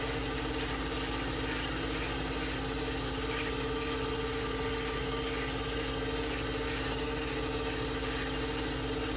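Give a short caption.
Machinery on a salmon purse seiner running steadily.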